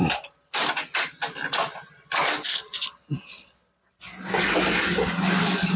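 Knocks and clatter of machine parts being handled, then about four seconds in a Canon iR 6570 photocopier starts up and runs with a steady whirring and low hum.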